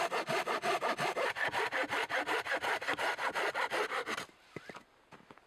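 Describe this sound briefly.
Hand saw cutting through a thin branch with quick, even back-and-forth strokes, in two bouts separated by a short pause. Afterwards come several separate sharp wooden knocks as the cut lengths of firewood are picked up and clack together.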